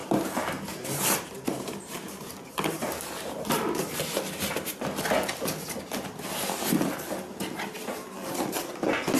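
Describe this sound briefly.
Cardboard boxes being handled by hand: flaps rustling and scraping as a boxed mixer grinder is worked out of its shipping carton, with irregular clicks and a few louder knocks.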